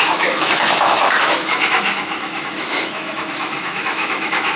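Rottweiler panting with its tongue out, steady and rhythmic, louder in the first second or so and then softer.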